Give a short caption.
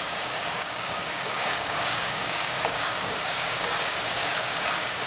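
Onions, green chillies, garlic and ginger sizzling in hot coconut oil in a clay pot as they are stirred with a spoon, a steady hiss.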